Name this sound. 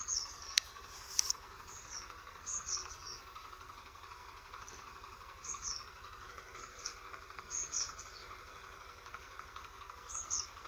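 tractor engine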